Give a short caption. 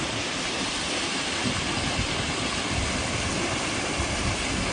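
Steady rush of an alpine waterfall's falling water.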